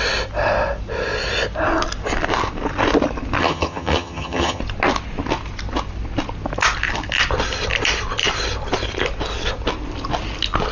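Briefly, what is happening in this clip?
Crisp pani puri (golgappa) shells being cracked open and crunched between the teeth, with chewing and wet mouth sounds.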